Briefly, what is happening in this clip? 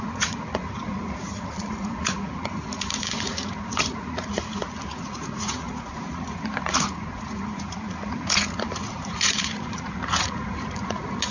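Clear slime loaded with small beads being folded and squeezed by hand, the beads crackling and clicking against each other in the slime.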